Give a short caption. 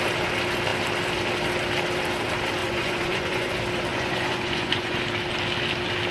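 Chicken and vegetables in sauce sizzling and bubbling in a hot wok, steady throughout with a faint low hum underneath.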